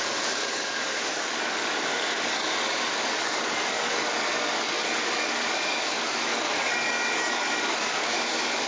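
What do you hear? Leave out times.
Steam locomotive Flying Scotsman blowing off steam: a loud, steady hiss that holds without a break.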